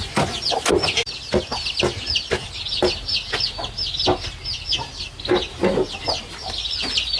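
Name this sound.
mortar and pestle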